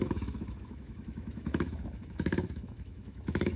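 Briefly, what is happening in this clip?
ATV (quad bike) engines running at idle, revved in repeated short swells.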